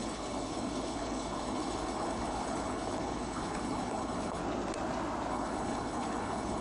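Steady outdoor background hiss, broken about three and a half to four and a half seconds in by three short sharp clicks in quick succession, each louder than the last.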